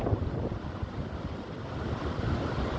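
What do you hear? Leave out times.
Floodwater rushing over a weir and churning through the rapids below, a steady loud roar of water mixed with wind buffeting on the microphone.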